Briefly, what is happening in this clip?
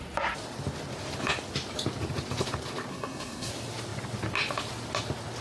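Knife slicing a raw potato on a plastic cutting board, the blade tapping the board with each cut.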